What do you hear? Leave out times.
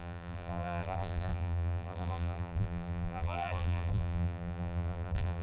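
Men's voices shouting short calls across an outdoor football pitch during play, over a steady low rumble.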